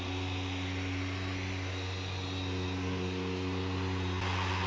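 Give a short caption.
Small corded rotary polisher with a foam pad, run against a plastic headlight lens to polish out the oxidation.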